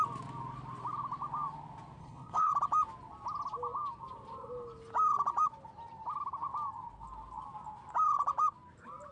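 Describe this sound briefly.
Zebra dove (perkutut) singing.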